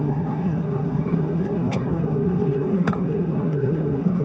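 Airbus A320 cabin noise on the landing rollout, heard inside the cabin: a steady rumble of the engines and rushing air with a constant hum tone, as the airliner decelerates on the runway with its ground spoilers up. Two short clicks come about two and three seconds in.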